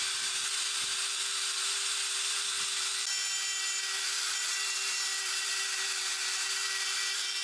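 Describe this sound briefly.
Handheld rotary tool with a carbide burr running at a steady speed and grinding into wood while carving.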